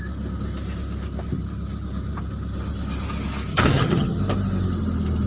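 Truck engine idling steadily, heard from inside the cab. About four seconds in there is a short noisy burst, and then the engine note steps up, louder and fuller, and holds as it takes more throttle.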